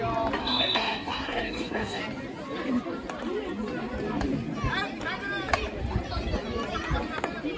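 Overlapping voices of players and spectators calling out and chattering, with a few sharp clicks of field hockey sticks striking the ball, the clearest about five and a half seconds in.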